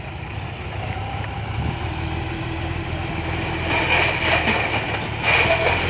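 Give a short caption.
Dump truck's diesel engine running and growing louder as the hydraulic hoist tips the loaded bed.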